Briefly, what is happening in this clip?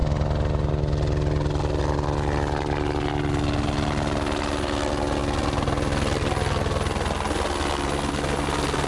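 Helicopter flying close, with a steady rotor and engine hum.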